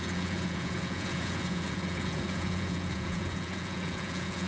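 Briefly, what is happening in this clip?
Kubota DC-105X combine harvester's diesel engine running steadily as it cuts rice.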